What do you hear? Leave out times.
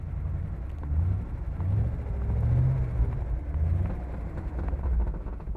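Off-road 4x4 engines revving unevenly under load as the vehicles claw up a snowy slope, the engine note rising and falling.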